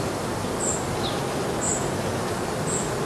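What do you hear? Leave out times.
Honeybees buzzing faintly around an opened queen-mating nuc.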